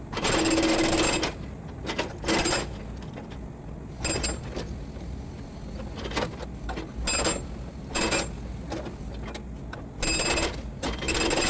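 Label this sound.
hydraulic breaker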